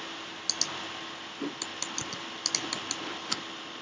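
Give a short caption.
Computer mouse and keyboard clicks: about a dozen sharp separate clicks, some in pairs or quick clusters, over a faint steady hum and hiss.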